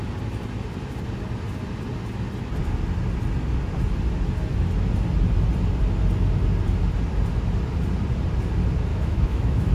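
A car driving, its road and wind noise heard from inside the cabin as a steady low rumble that grows a little louder about two and a half seconds in.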